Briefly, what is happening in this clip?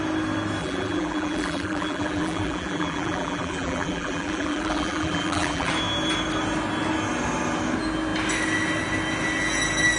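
Factory machinery of an MgO board production line running: a steady mechanical hum and rumble with a high whine that comes and goes a few times, and a few faint clicks.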